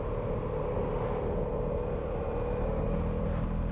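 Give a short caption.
Yamaha XMAX maxi-scooter's single-cylinder engine running on the move, its tone drifting gently up and down with the throttle, over a steady low rumble of wind and road.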